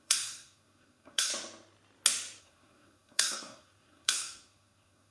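A light switch clicked on and off five times, about a second apart, each click sharp with a short fading tail: the smart bulb's power being cycled to put it into pairing mode.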